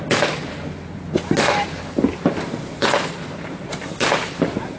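Aerial fireworks going off: five sharp bangs spaced about a second and a half apart, with smaller pops and crackles between them.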